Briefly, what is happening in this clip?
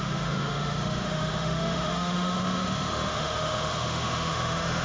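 Sun 504 distributor tester's drive spinning a Bosch ignition distributor, a steady whir that rises slowly in pitch as the speed is brought up toward the rev-limiting rotor's 6,500 rpm cut-out.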